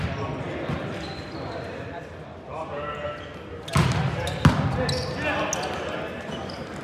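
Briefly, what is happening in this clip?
Volleyball rally in a large echoing gym: sharp slaps of the ball being struck.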